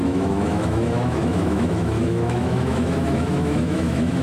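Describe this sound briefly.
Race car engines running on the circuit, their pitch rising and falling as they pass.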